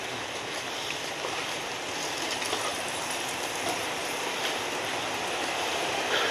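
Steady city street ambience: an even wash of distant road traffic, with a few faint ticks and footsteps.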